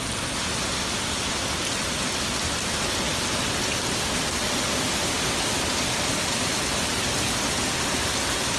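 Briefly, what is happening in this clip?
Heavy rain falling in a steady downpour, an even hiss with no breaks or thunderclaps.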